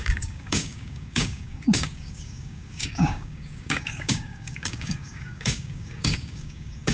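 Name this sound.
oyster chipping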